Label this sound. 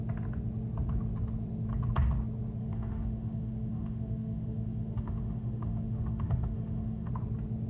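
keyboard typing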